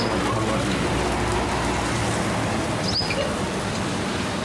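Steady hissing sizzle of a dosa cooking on a hot flat griddle, with a low hum underneath.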